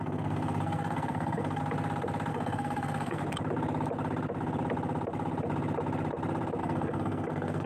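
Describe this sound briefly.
Small engine of an outrigger fishing boat running steadily under way, with a fast, regular knocking beat.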